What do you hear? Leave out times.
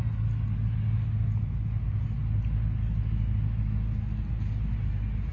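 A steady low engine hum with a few faint high chirps over it.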